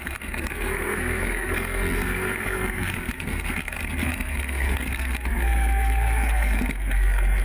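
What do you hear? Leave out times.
Small single-cylinder four-stroke engines of 50cc Honda dirt bikes (an XR50R and a CRF50) running on a trail ride, their pitch rising and falling with the throttle.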